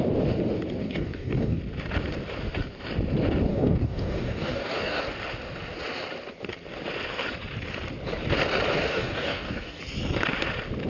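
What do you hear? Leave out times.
Wind buffeting the microphone of a chest-mounted GoPro while skiing downhill fast, with the hiss and scrape of skis carving on packed snow.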